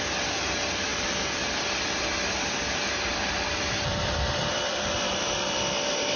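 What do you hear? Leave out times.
Innovex IPW002 1600 W electric pressure washer running: a steady motor-and-pump hum and whine under the hiss of the high-pressure water jet.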